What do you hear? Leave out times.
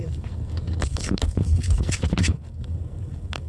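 Car driving over a rough road.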